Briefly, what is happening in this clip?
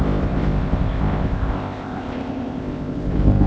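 Blizzard wind gusting against the microphone.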